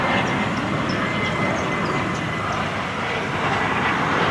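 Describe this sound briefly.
Twin turbofan engines of a Cessna 510 Citation Mustang on final approach.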